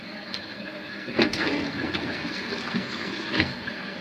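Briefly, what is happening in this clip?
Concealed toilet cistern flushing.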